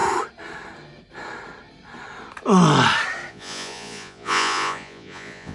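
A man breathing hard to recover between exercise intervals: loud, open-mouthed breaths, with a voiced exhale that falls in pitch about three seconds in and another loud breath shortly before the end.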